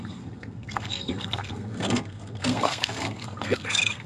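A big hooked redfish thrashing at the surface beside the boat as it is drawn in by the leader, several irregular splashes of water.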